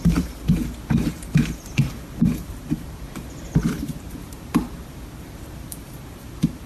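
A hand slapping and working soft, sticky sfenj dough in a plate: a run of wet slaps, about two or three a second, that thin out after about four seconds, with a single slap near the end.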